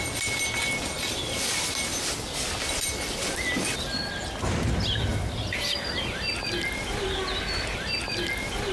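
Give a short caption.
Small birds chirping and twittering, with scattered light clicks and knocks.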